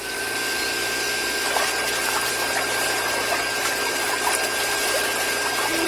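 Miniature DIY electric water pump switching on: its small motor spins up with a quick rising whine that then holds one steady pitch, over the hiss and splash of water spouting from its hose into a channel.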